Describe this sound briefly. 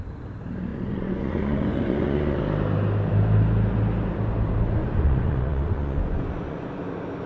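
Volvo FH16 520 truck's 16-litre straight-six on an open exhaust pipe, pulling away and driving up close.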